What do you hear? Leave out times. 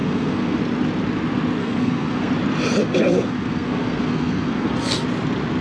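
Steady low hum of car engines and traffic.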